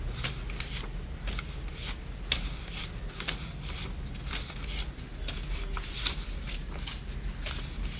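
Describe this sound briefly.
Indian ₹500 paper banknotes dropping and rustling onto a cloth-covered surface: many light, irregular papery flicks and crinkles over a low steady hum.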